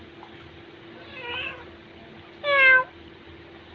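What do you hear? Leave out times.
Pet parakeets calling.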